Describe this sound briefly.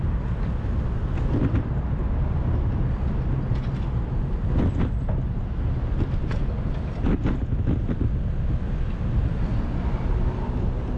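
Steady street traffic and road noise heard from a moving bicycle, heaviest in the low rumble.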